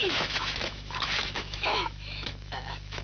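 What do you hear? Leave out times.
Fight-scene soundtrack.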